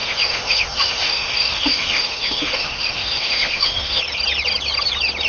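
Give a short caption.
Insects keep up a steady high chorus with a rapid even pulsing.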